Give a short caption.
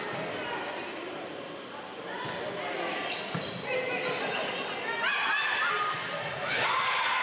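Volleyball rally in an echoing gymnasium: the ball being hit several times.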